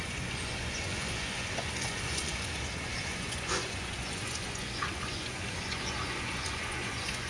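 Two kittens eating wet cat food from a plastic tray, with faint small wet clicks of chewing and lapping, over a steady low rumble.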